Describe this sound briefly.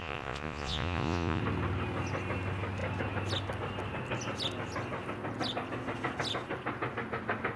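Chinese-built SY-class 2-8-2 Mikado steam locomotive working past.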